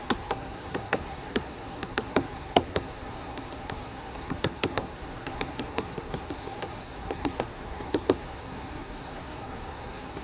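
Great spotted woodpecker hammering at a pine cone wedged in its anvil in a pine trunk to get at the seeds: sharp, irregular knocks in quick runs, broken by pauses of a second or two.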